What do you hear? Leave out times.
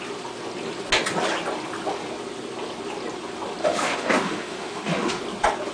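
Fish splashing at the surface of a large aquarium as they strike floating feed pellets.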